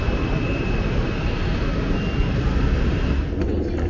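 Steady rumbling, hissing background noise with a faint high whine running through it. The sound changes near the end, the hiss thinning out.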